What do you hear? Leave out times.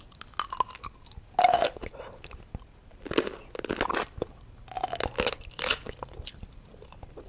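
Close-miked biting and chewing of whole pickles: a run of sharp crunches, one after another, with quieter chewing between.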